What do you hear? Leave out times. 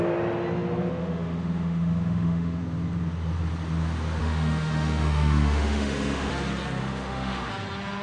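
Race car engines at full throttle on track, starting with a time-attack Mitsubishi Lancer Evolution.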